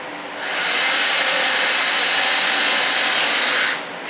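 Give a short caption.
A cordless drill drilling screw holes into the flange of a wing-tip mold.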